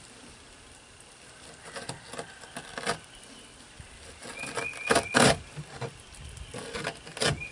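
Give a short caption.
Knife blade scraping and cutting along a fish fillet on a wooden plank as the skin is sliced off, with scattered scrapes and knocks on the board.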